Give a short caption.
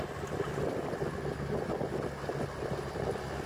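Small crawler bulldozer's diesel engine running steadily as the dozer pushes soil.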